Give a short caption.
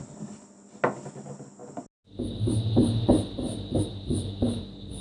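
A long thin wooden rolling pin rolling baklava dough on a wooden board.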